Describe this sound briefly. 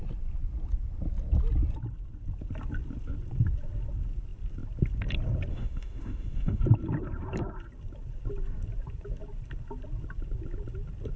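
Water rushing and gurgling around a spearfisher's camera as it moves under water and through the surface. A low, steady rumble runs under irregular splashy swells.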